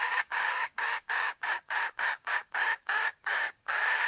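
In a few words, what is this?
junglefowl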